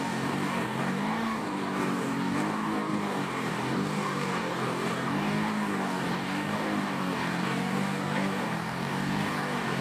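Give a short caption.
Two-stroke Suzuki engine on a 17-inch Toro push mower running while cutting grass. Its pitch wavers up and down as the blade takes load.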